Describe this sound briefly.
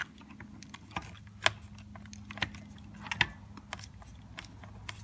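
Scattered small clicks and taps of a Phillips screwdriver tip working a tiny screw out of the plastic instrument-cluster housing and circuit board.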